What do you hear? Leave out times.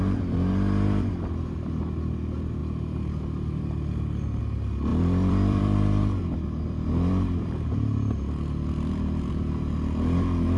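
ATV engine running while riding, its pitch climbing and dropping several times as the throttle is opened and closed.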